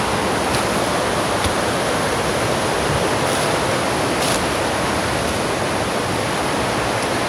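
Steady, even rushing background noise with a few faint clicks, and no voice.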